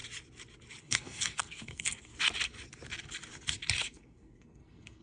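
Paper coin-roll wrapper crinkling as it is torn and pulled open by hand, an irregular run of sharp crackles that stops about three and a half seconds in.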